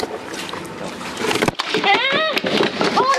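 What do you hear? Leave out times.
Water splashing and sloshing.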